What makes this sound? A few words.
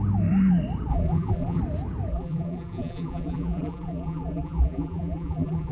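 ambulance siren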